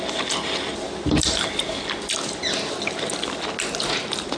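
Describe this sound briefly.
Close-miked eating sounds: wet chewing, lip smacking and finger licking on a sauce-drenched seafood boil.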